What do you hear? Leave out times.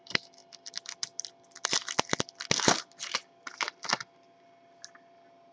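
Foil trading-card pack wrapper being torn open and crinkled by hand.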